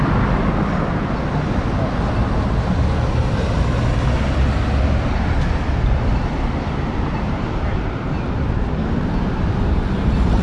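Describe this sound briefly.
City street ambience: vehicle traffic passing.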